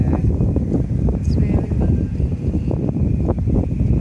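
Wind buffeting the phone's microphone, a loud, gusty rumble.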